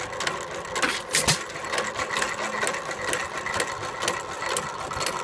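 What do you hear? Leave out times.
1919 Hercules Model E 3 HP hit-and-miss stationary gasoline engine running slowly, with a steady clatter from its valve gear and linkage.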